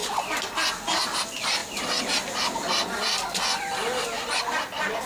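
Muscovy ducks calling at close range: a steady run of short hissing puffs, about three a second.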